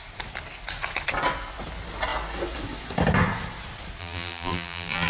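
Handling noise from assembling a 3D printer's metal frame: scattered light clicks and knocks, with a louder thump a little past three seconds in and another near the end.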